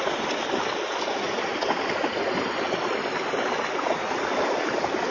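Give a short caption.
Shallow rocky stream flowing.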